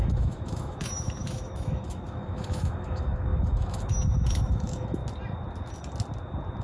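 Light metallic jingling and tinkling: scattered short high clicks and brief ringing notes, over a low uneven rumble and a faint steady high tone.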